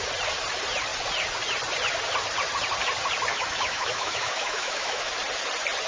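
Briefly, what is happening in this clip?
Rushing water with birds singing over it: a steady hiss of flowing water, and bursts of quick high chirps and trilled phrases that come and go several times.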